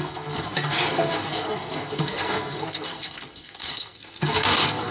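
Hot oil sizzling in a deep fryer as wheel-shaped flour snacks fry, with metal tongs scraping and clinking against the steel pan. A louder rush of sizzle comes near the end.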